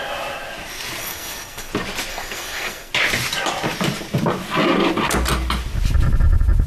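Small knocks, clicks and rustles of equipment being handled on a workbench. About two-thirds of the way in, a deep low rumbling drone comes in and swells, growing louder toward the end.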